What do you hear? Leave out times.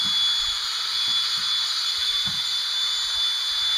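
Large electric horse body clippers running steadily with a high, even whine while their blades shear through the horse's coat.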